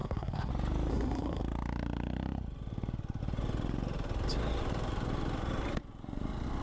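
Hero Xpulse 200 4V's single-cylinder engine pulling away in low gear on a dirt track, its pitch rising for about three seconds before dropping at a gear change. It then runs on steadily under wind and road noise, with a second brief break near the end.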